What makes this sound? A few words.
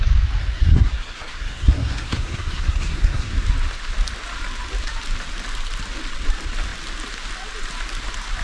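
rain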